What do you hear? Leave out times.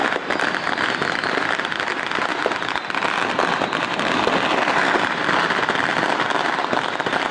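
Strings of firecrackers set off aboard fishing boats, crackling continuously without a break.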